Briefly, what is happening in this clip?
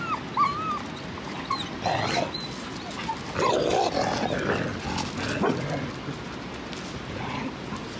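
Dogs whining and yelping in many short, high cries that rise and fall.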